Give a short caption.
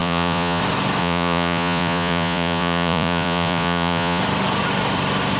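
Bucket truck's engine idling steadily, an even hum with a hiss over it and no change in speed.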